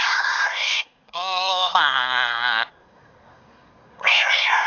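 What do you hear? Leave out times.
Yellow-naped Amazon parrots calling loudly in bursts of squawks with warbling tones.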